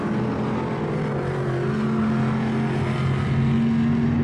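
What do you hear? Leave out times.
A field of WISSOTA Midwest Modified dirt-track race cars, with small-block V8 engines, running hard around the oval. Several engines overlap, their pitch rising and falling as the cars lift and get back on the throttle, over a loud, steady wash of engine noise.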